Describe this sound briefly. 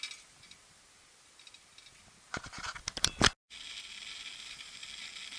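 Brass petrol blowlamp burning.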